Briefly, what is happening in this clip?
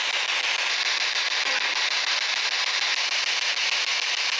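Spirit box radio-sweep device hissing with loud, steady static as it scans through stations.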